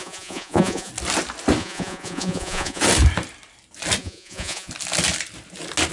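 Clear plastic wrapping film and packing tape on a cardboard box crinkling and tearing as hands pull at it, in irregular rustling bursts with a few sharper knocks of the box being handled.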